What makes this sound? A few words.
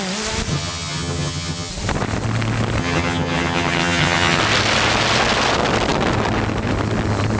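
multirotor drone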